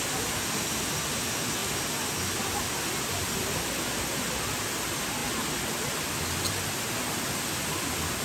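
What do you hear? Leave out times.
Steady, even rushing noise that holds the same level throughout.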